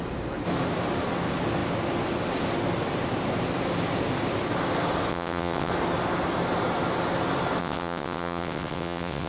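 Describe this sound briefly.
Steady drone of the ferry New Camellia's engines heard from the open deck, a low hum under a rush of wind and water.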